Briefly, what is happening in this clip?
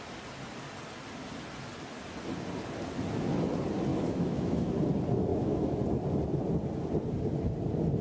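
Thunderstorm.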